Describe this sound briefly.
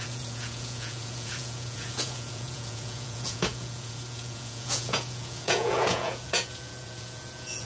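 Salt and pepper grinders clicking in quick strokes over a skillet of chicken pot pie filling, over a steady low hum.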